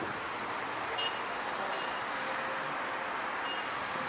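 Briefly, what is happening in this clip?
Steady city street traffic noise: the running of cars on the road alongside.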